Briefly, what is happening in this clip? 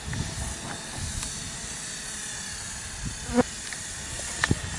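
Small quadcopter drone flying at a distance: a faint high whine from its propellers, drifting slightly in pitch, over a steady hiss, with a few light clicks.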